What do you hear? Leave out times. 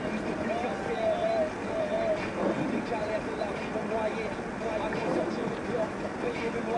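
Steady car cabin noise while driving over a snow-packed street, with people's voices talking over it.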